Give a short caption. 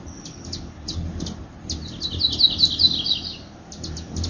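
Hummingbirds at close range.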